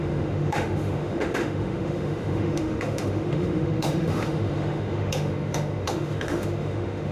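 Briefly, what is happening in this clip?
Steel spoon clinking and scraping against a glass bowl while chopped fruit is stirred into custard: scattered light taps.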